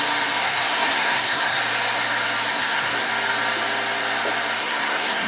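YR-3000 diesel railcar's equipment running with a steady hiss and a low hum, then cutting off abruptly about five seconds in.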